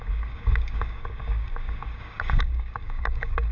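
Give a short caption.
Mountain bike running down a rocky trail, heard from a helmet-mounted camera: wind rumbling on the microphone, with a constant rattle of clicks and knocks from the bike over the stones.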